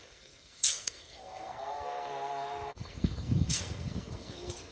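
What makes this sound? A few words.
animal call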